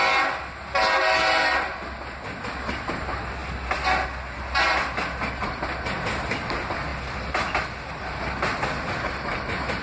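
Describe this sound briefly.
Freight train of autorack cars rolling past, wheels clicking and knocking over the rail joints.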